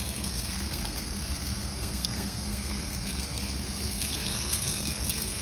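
Kitchen faucet running steadily into a stainless steel sink, the stream splashing onto a wet mesh jumpsuit that is being rinsed of fabric dye.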